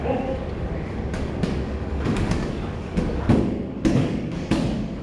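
Punches and kicks landing on Muay Thai pads: a string of sharp, irregular smacks, several from different pairs overlapping in quick succession.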